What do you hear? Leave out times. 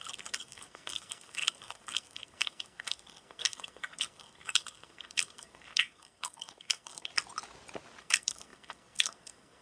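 Close-miked eating: wet chewing with many small crunchy clicks.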